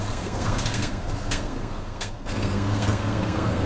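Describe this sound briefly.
Diesel engine of a city route bus idling, heard from inside the cabin near the front.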